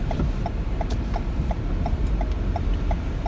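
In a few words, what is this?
turn signal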